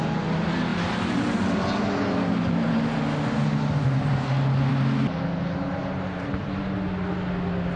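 Engines of several Radical open-cockpit sports prototype race cars running at racing speed through a corner, their notes overlapping and shifting in pitch as they pass. The sound changes abruptly about four and a half seconds in to a steadier single engine note.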